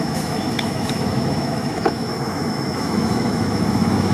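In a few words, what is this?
vehicle engine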